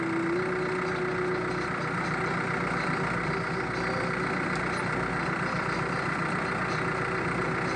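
New Holland farm tractor's diesel engine running at a steady, even pace as the tractor drives along.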